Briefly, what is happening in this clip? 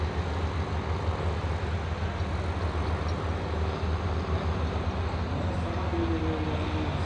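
Engine of a vintage ÖSA 270 forestry machine running steadily, a constant low rumble.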